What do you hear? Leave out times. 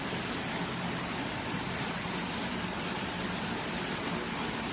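Profile sanding machine running, its sanding wheels and strip-sanding heads spinning over moulded panels: a steady, even rushing noise with a low hum under it.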